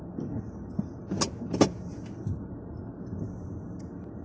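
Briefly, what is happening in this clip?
Inside a moving car.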